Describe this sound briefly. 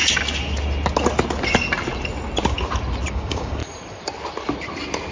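Tennis ball play on a court: scattered sharp knocks of the ball on racket and court.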